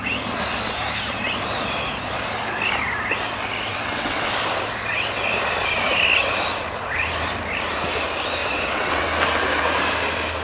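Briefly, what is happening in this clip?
Radio-controlled car's motor whining up and down in pitch again and again as it speeds up and slows, over a steady hiss.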